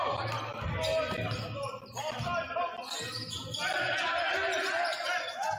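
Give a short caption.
A basketball bouncing on a hardwood gym floor during live play, with players and coaches calling out on the court and their voices echoing in the gymnasium.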